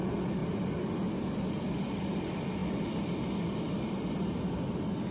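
C-5 Galaxy's turbofan engines running at low power as the aircraft taxis: a steady jet rush with a faint high whine.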